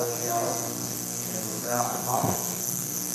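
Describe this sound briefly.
A man reading scripture aloud, somewhat distant, in two short phrases, over a steady high-pitched hiss.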